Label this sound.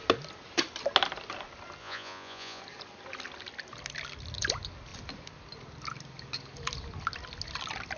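water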